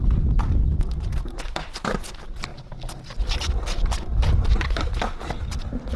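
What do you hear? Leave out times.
Skateboard rolling on concrete paving, its wheels clacking over the slab joints in a quick, uneven string of knocks, with a rumble from the wheels underneath.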